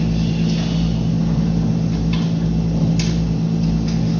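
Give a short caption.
Chopi blackbirds (pássaro-preto) giving short calls now and then, over a steady low hum and scattered light clicks and taps.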